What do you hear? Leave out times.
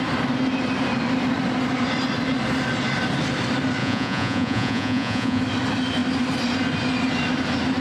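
Double-stack intermodal container cars of a BNSF freight train rolling past, their wheels on the rails making a steady, unbroken rumble with a constant low hum running through it.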